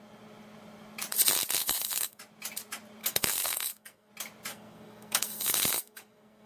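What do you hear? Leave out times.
Wire-feed welder laying short stitch welds along the seam of a steel cab-corner patch panel, closing it up spot to spot.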